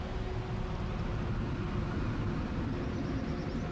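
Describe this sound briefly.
Minn Kota electric trolling motor running with a steady hum over a low rumble, pushing a small fishing boat.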